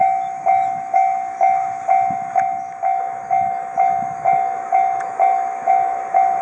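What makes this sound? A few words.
crossing bell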